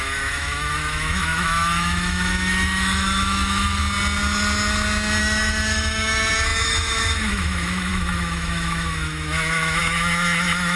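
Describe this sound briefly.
Racing kart engine heard close up from onboard the kart at speed.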